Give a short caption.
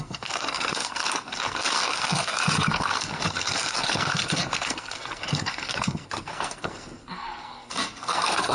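Hands rummaging through bags and produce: irregular plastic rustling and crinkling with many small clicks and knocks.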